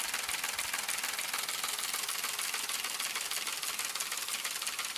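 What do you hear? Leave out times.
Homemade Otis T. Carr-style spinning device running at speed, its copper coils and commutator rotating and making a rapid, dense mechanical clatter.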